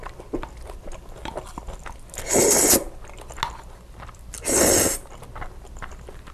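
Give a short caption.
Close-miked slurping of spicy bibim noodles (medium-thick wheat noodles) sucked in from a bowl, four loud slurps.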